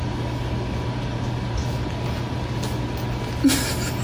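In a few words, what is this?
hum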